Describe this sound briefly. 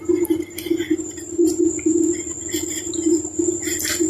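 Marker pen writing on paper: faint, irregular squeaks and scratches of the pen strokes.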